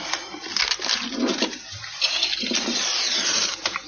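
Cutlery clinking and scraping on plates at a meal table: a scattering of sharp clicks, with a short scrape about three seconds in.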